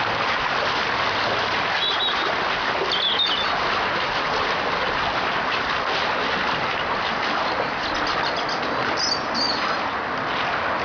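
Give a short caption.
Balland Brook floodwater running fast over the surface of a lane: a steady rushing of water.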